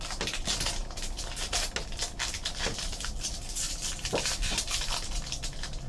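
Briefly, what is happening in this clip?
Foil wrapper of a 2014 Topps Triple Threads baseball card pack crinkling as it is torn and peeled open by hand.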